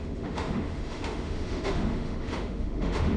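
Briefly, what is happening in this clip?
Knitting machine running.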